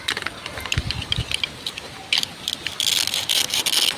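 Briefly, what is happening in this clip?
Toy play-food cutting set being handled: the Velcro patches holding the plastic fruit and vegetable halves tear apart under a plastic toy knife in short crackling bursts of rapid clicks, repeated many times. There are two longer rasping tears, and light plastic tapping and handling between them.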